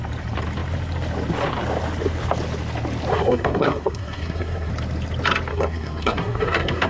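Boat engine idling steadily in neutral under the wet rustle and splatter of a cast net full of pilchards being shaken out into a live well. A run of sharp clicks and rattles comes about five seconds in, from the net's lead weights and flapping baitfish.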